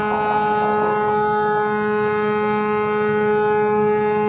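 A ship's horn sounding one long, steady blast: a single deep note with many overtones.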